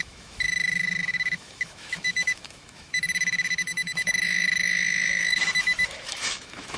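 White's TRX Bullseye metal-detecting pinpointer sounding a steady high beep: short beeps and chirps, with a longer tone about half a second in and a longer one still from about three to six seconds in, as it closes on a buried target that turns out to be a lead musket ball. Light scraping of soil and leaf litter comes between the tones.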